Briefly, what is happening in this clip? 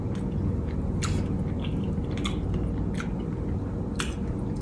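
A person chewing and eating, with many small scattered mouth clicks, over a steady low room hum.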